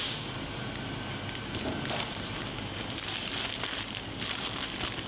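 A clear plastic bag crinkling and rustling as it is handled, densest in the second half, over a steady hiss of kitchen background noise.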